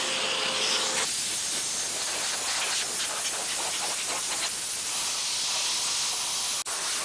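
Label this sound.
air blow gun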